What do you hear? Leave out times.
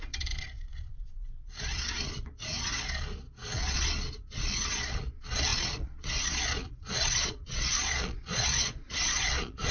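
Hacksaw cutting through the splined end of an electric starter motor's shaft.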